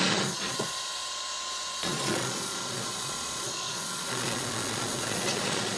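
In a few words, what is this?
power tool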